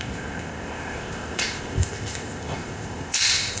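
Plastic latches on a Braun Series 5 shaver's housing being worked loose by hand: a couple of small clicks, then one loud, sharp snap near the end as a part comes free.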